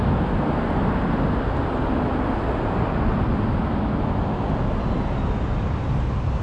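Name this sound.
car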